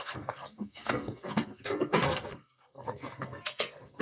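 Car tyre being shifted and handled against a metal tyre spreader: irregular knocks, bumps and rubbing of rubber, with a brief pause about two-thirds of the way through.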